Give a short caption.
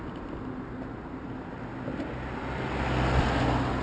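A van drives past close by.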